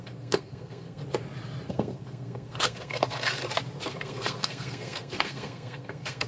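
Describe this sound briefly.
A cardboard craft-kit box being cut open and unpacked: a few sharp snips and clicks from scissors.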